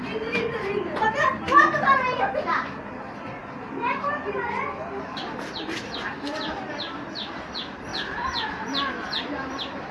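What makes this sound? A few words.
animal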